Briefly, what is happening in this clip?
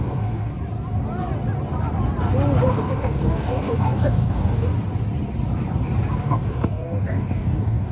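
Gas go-kart engines running as karts climb a steep ramp, a steady mechanical hum, with people talking nearby.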